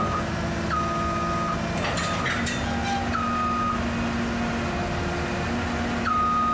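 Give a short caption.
Cat 319D LN hydraulic excavator's diesel engine running under load while its tracks crawl up a steel ramp, with a hydraulic hum that comes and goes and several sharp metal clanks. A backup-style travel alarm beeps in short runs of even beeps that stop and start as the tracks move and pause.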